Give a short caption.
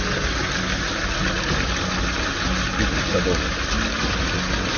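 Steady rush of water running into a fish pond, with a low steady hum beneath it.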